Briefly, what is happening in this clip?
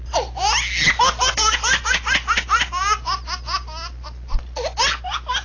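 Laughter.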